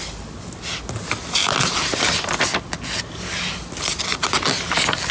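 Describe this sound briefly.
Magazine pages being turned by hand: several quick paper rustles and swishes.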